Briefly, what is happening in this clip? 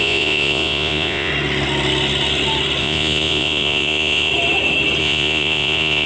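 JCB JS140 tracked excavator's diesel engine running steadily under load, with a steady high whine above it, as the machine dumps, swings and digs.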